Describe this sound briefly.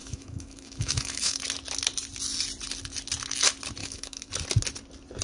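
Foil wrapper of a trading card pack crinkling and tearing as it is opened by hand.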